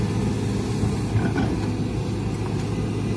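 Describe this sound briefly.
Hitachi crawler excavator's diesel engine running steadily while the arm and bucket work, with a few sharp knocks now and then.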